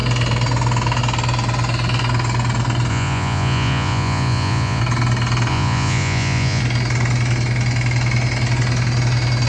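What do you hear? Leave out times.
Epiroc ROC D40 crawler drill rig running under load, its top-hammer rock drill hammering rapidly and steadily into rock over a constant low engine hum.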